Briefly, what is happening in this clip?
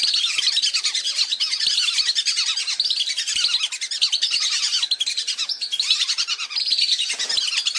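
Lure recording of a flock of whistling ducks (belibis) calling, with dense, overlapping high chirping whistles that run almost without pause.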